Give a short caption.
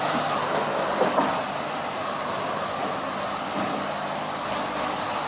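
High-pressure water jet from a car wash spray wand hissing as it blasts the car's bodywork, over the steady hum of the wash pump.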